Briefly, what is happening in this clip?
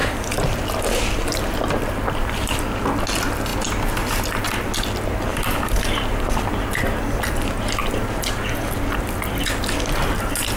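A person chewing and biting mouthfuls of rice with fish curry, a continuous run of short wet mouth clicks and smacks. A steady low hum runs underneath.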